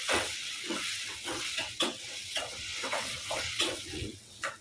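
Chopped tomatoes sizzling as they fry in desi ghee in a stainless-steel pan, with a metal spoon scraping and clinking against the pan as they are stirred.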